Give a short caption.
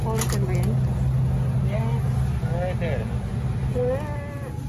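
Supermarket aisle ambience: a steady low hum and rumble.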